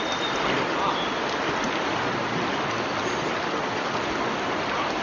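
Steady rush of a shallow mountain river flowing over stones, an even noise with no breaks.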